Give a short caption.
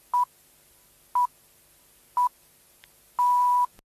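BBC Greenwich Time Signal.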